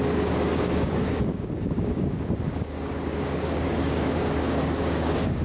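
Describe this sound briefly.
A tour boat's engine drones steadily under wind rushing on the microphone.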